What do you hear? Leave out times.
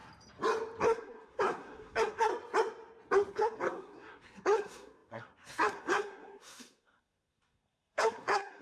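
Dog barking in rapid runs of short barks, with brief pauses between runs.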